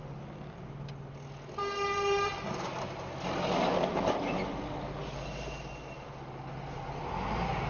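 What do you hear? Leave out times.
Dashcam sound from inside a moving vehicle: tyre and road noise on a wet road with a few sharp knocks.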